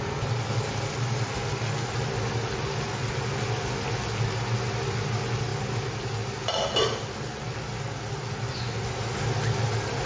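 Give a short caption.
Kitchen exhaust fan running steadily, a low motor hum under a steady hiss.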